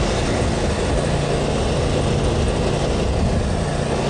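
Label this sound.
riding mower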